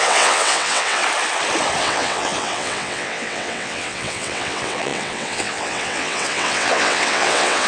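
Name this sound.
sea waves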